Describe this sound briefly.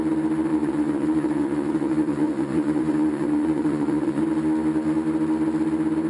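Electric motors and propellers of an FPV tricopter running steadily in flight, heard up close from the camera mounted on the craft, the pitch wavering slightly with throttle.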